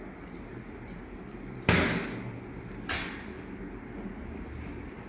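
Two sharp clinks of steel surgical instruments, about a second apart, each ringing briefly, over a low steady hum.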